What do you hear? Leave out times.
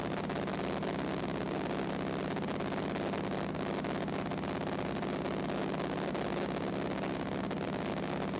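Floatplane engine and propeller running steadily in cruise, heard from inside the cabin as an unchanging drone with a hiss of rushing air.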